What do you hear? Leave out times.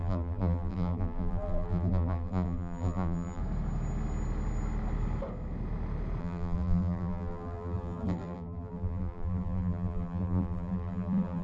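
2005 New Holland TC30 compact tractor's diesel engine running as the tractor drives, its note rising and falling several times.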